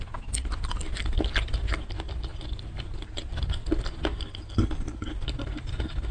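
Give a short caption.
Close-miked chewing and biting of sweet-spicy braised chicken feet.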